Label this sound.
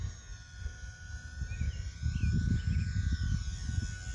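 wind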